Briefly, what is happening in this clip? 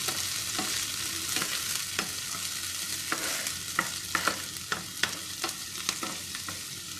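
Chopped carrots, French beans and onion sizzling in oil in a frying pan while a wooden spatula stirs them and scrapes the pan.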